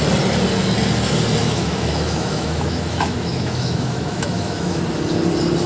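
Steady low engine rumble of a motor vehicle running, with a couple of faint clicks around the middle.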